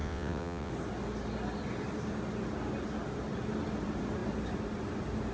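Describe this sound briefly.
MBTA Green Line light-rail car running through the subway tunnel, heard from inside the car: a steady rumble with a constant hum.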